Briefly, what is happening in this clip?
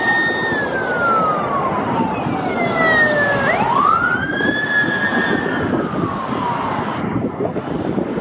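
United Boeing 737-800 twin-engine jet passing low overhead on landing approach.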